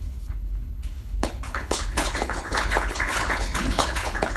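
Small audience applauding, many hands clapping in an irregular patter that starts about one and a half seconds in.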